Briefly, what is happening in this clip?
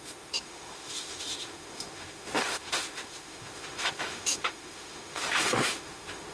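Light scratching of a paintbrush on watercolour paper with a few small taps.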